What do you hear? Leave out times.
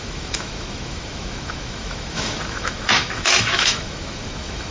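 Handling noise from a small camera pouch and its metal carabiner clip: a few light clicks.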